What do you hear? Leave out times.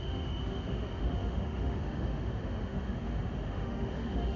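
BTS Skytrain electric train running along an elevated station platform: a steady rumble of wheels and motors with a constant high whine over it.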